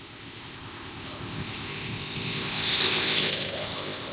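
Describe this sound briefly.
Two-car KiHa 120 diesel railcar set approaching at low speed.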